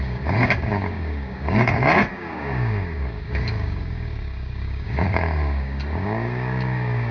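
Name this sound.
car engine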